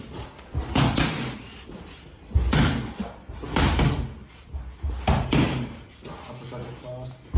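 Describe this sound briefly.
Boxing gloves smacking into focus mitts during Muay Thai pad work: about six quick combinations of two or three punches each, with short pauses between.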